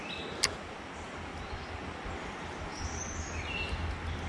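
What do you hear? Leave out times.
Outdoor creek ambience.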